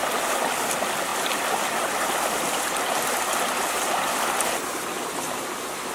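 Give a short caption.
Shallow stream rushing steadily over rocks.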